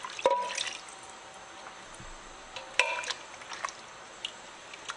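Water poured from a tin can into a pot of chili sauce, the can having just been rinsed of crushed tomatoes. Two sharp metallic clinks with a brief ring, about half a second in and about three seconds in, followed by light spoon-stirring clicks.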